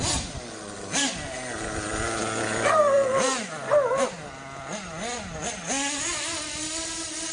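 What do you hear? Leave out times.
Kyosho FO-XX GP's small nitro glow engine revving up and down as the RC truck is driven over grass, its pitch rising and falling with the throttle.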